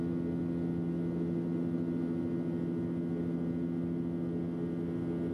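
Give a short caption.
Steady drone of a jet airliner's engines and rushing air heard inside the cabin during the climb after takeoff: an even hum holding several fixed pitches over a wash of noise.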